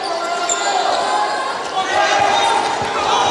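Basketball arena ambience: a steady murmur of crowd voices in a large gym, with a basketball bouncing on the hardwood court during play.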